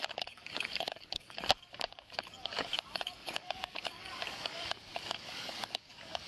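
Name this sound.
footsteps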